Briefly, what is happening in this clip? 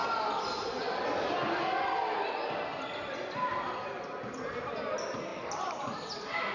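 Basketball bouncing on a hardwood gym floor, with many voices talking throughout, echoing in a large gymnasium.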